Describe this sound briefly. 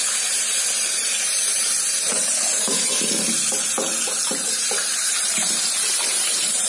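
Tap water running steadily into a basin as a turtle's shell is rinsed under it by hand, with a few brief splashes along the way.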